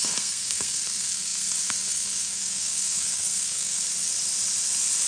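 Angus beef steaks sizzling on a hot barbecue grill: a loud, steady hiss of fat and juices cooking, with a few faint pops about half a second, one second and one and a half seconds in.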